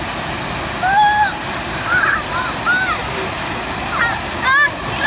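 Children's short, high shouts and squeals while playing in a river, over the steady rush of the flowing water.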